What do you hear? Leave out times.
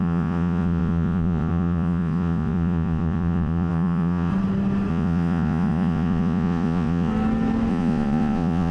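Ski-Doo snowmobile engine running at steady cruising speed over a constant rush of noise.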